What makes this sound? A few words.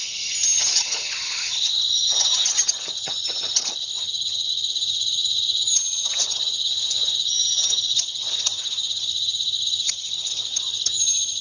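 insect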